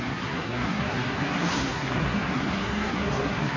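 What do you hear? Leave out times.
Steady background din like road traffic, with faint horn-like tones.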